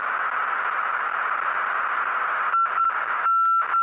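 Steady radio hiss in the aircraft's headset audio. About two and a half seconds in, a single-pitched Morse-code ident tone from a navigation beacon starts keying: two short dots, then a longer dash followed by short dots, as the navaid is identified.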